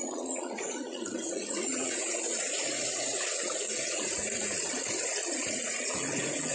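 Steady rush of flowing river water, with a steady high-pitched hiss that grows stronger about two seconds in.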